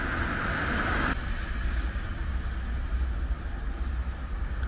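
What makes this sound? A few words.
ambient noise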